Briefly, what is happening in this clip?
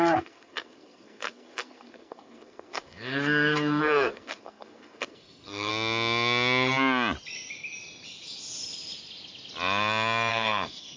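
A cow mooing.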